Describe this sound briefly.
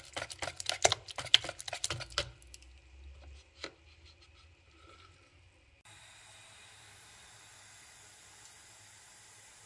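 A wire whisk beating a thin, runny batter in a plastic bowl.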